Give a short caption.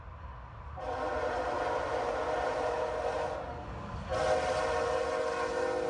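CSX freight locomotive's air horn sounding the grade-crossing warning as the train approaches.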